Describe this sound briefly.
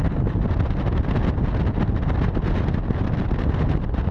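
Steady, loud rush of wind buffeting a microphone on the roof of a fast-moving car, a deep rumble with no breaks.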